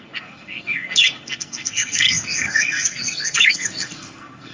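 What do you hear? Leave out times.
Budgerigars chattering and warbling: a continuous twittering broken by many short, sharp, loud chirps.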